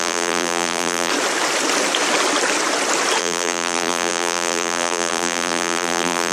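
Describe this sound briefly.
Steady rushing of flowing stream water, with a few faint clicks along the way.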